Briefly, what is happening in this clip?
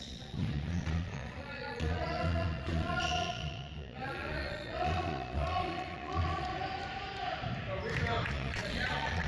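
A basketball bouncing on a hardwood gym floor, with voices echoing in the large gym.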